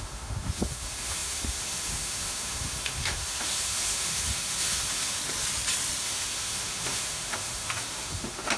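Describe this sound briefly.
Pieces of pre-boiled beef sizzling as they hit a preheated Saladmaster stainless steel electric skillet with no oil, the beef frying in its own fat.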